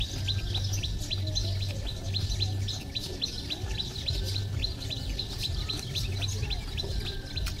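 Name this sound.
bird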